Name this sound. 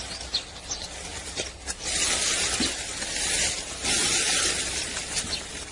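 leaves rustling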